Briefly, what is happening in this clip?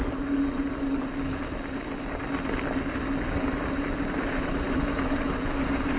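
A mountain bike rolling fast down a hard-packed dirt road: a steady humming drone under a rush of wind.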